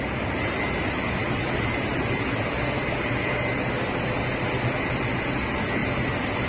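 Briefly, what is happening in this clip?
Mono-layer blown film extrusion line running: a steady machine and blower noise with a few thin, steady high whines.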